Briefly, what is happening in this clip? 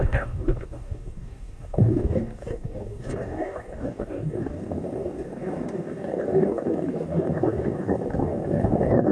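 Underwater sound of a diver's breathing through a regulator, heard through the camera housing.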